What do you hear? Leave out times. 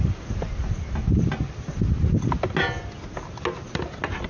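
Plastic push-down vegetable chopper being pressed shut, forcing potato pieces through its blade grid: irregular sharp clacks and knocks with some duller thuds.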